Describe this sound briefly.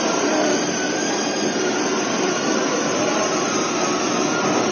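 A steady, even roar of background machinery.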